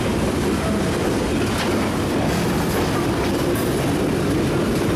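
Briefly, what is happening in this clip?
Freight train of steel open-top hopper cars rolling past close by: a steady rumble of wheels on the rails with occasional clacks.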